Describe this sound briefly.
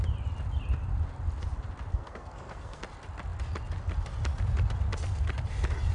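Running shoes striking an asphalt road: the quick, regular footfalls of two runners, over a steady low rumble.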